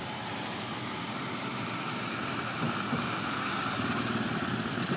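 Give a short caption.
A motor vehicle passing by.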